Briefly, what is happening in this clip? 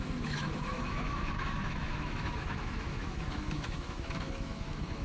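Clark forklift engine running steadily.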